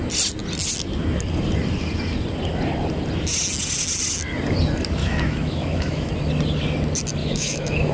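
Spinning reel on an ultralight rod sounding in short whirring bursts, the longest lasting about a second around the middle, as line runs through it. A low steady hum sits under the second half.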